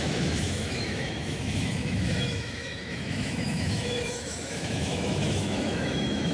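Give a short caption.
Freight train of autorack cars rolling past close by: a steady, loud rumble of steel wheels on rail, with thin high wheel squeal coming and going.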